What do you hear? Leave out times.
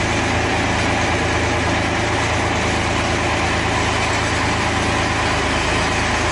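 A vehicle engine running steadily.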